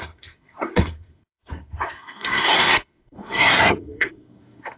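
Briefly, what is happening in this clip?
Scattered small clicks and rustles picked up by video-call microphones.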